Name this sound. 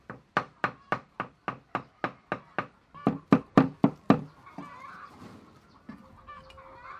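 cleaver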